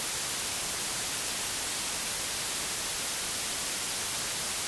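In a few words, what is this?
static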